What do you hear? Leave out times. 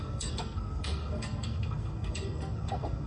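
Irregular light metallic clicks as a nut is worked off the bolt that locks a chicken-coop door latch.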